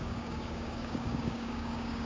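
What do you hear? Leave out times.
Steady mechanical hum holding one constant low tone.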